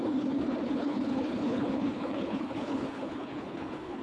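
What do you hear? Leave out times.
Two Berlin U-Bahn small-profile trains passing close by on both tracks, wheels running on the rails.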